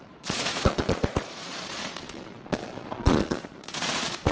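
Fireworks going off: waves of dense crackling hiss with several sharp bangs among them.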